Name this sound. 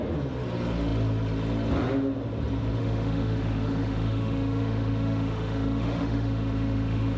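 car engine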